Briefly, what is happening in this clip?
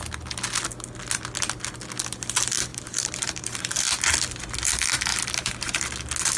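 A clear plastic packaging sleeve and the thin kraft-paper bags inside it crinkling as hands open the sleeve and slide the bags out, in irregular bursts with sharp crackles and quiet pauses between.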